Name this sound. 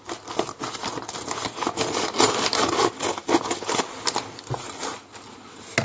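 plastic mailer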